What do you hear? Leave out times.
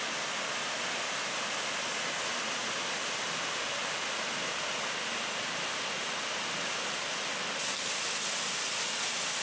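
Waterfall rushing steadily as it drops down a rock face into a plunge pool.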